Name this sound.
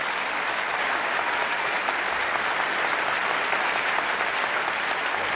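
audience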